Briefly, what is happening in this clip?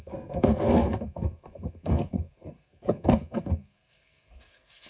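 A search dog sniffing hard close to the microphone.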